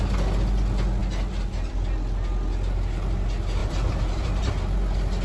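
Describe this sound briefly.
An engine running steadily, a loud continuous low drone with a rough rushing noise over it.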